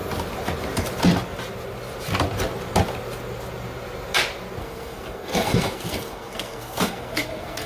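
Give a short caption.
A cardboard box being handled and opened, with scattered knocks and clicks.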